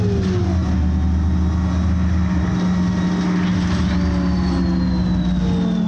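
City bus engine and drivetrain running under way, heard from inside the passenger cabin: a loud, steady drone whose tones drop in pitch about half a second in, with a thin high whine that slowly falls in pitch through the second half.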